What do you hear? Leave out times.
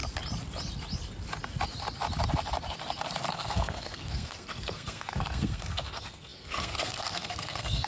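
Coarse granular bonsai soil crunching and clicking as it is pressed and worked into a small pot around a pine's roots, with irregular knocks and thumps from the handling.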